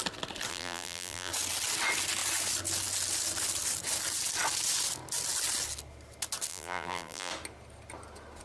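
Packaging crinkling and tearing as it is handled and unwrapped for about six seconds, then a few light clicks of small metal parts.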